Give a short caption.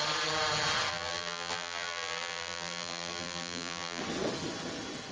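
Blade Chroma quadcopter's propellers spinning up and lifting it off the grass: a buzzing motor-and-prop whine whose pitch wavers as it climbs and hovers.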